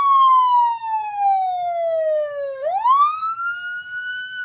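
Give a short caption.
Police siren wailing.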